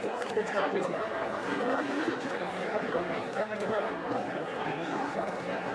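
Indistinct chatter of many overlapping voices, held at a steady level.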